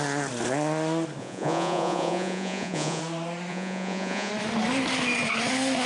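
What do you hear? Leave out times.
A rally car's engine revs hard through the gears, its pitch climbing and falling again and again as it accelerates, shifts and brakes.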